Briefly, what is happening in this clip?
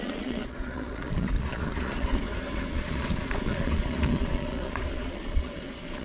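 Mountain bike rolling along a dirt singletrack, heard from a camera mounted on the bike or rider: tyre noise and rattle with wind rumble and a steady hum.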